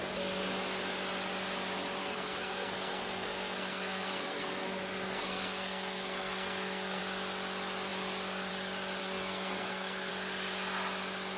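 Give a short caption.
Pressure washer running: the pump's steady hum under the hiss of the high-pressure jet spraying water onto a mud-caked car's panels and glass.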